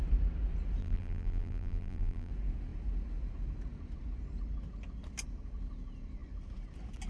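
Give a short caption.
1967 Ford Mustang's inline six-cylinder engine running as the car drives, with road rumble underneath.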